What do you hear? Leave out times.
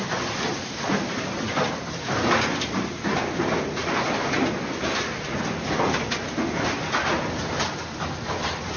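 Cross flow chain shredder running while it crushes washing machines and refrigerators: a loud, continuous rattle and clatter of shredded fragments hitting the steel housing and pouring onto the conveyor.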